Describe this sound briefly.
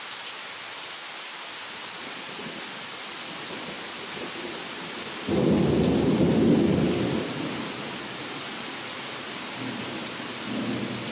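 Steady rain falling.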